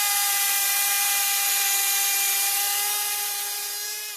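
Small chainsaw running at a steady high speed while milling along a log with a wooden beam guide, played back at double speed. Its pitch drops about four seconds in and the sound cuts off abruptly.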